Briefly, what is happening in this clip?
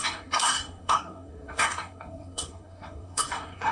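Glass lid of a Tower multi cooker being handled while its handle is screwed on: scattered clinks and knocks of glass and metal fittings.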